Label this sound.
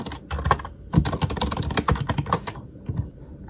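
keyboard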